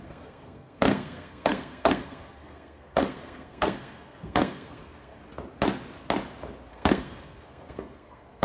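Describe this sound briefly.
Fireworks going off in the distance.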